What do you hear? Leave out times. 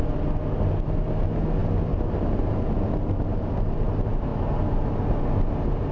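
Highly modified BMW E36 3-series engine running hard under load, heard inside its stripped, roll-caged cabin over loud road and wind noise. The engine note shifts in pitch a few times as it is driven through the gears.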